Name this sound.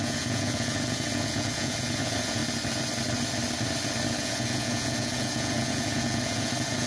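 electric motor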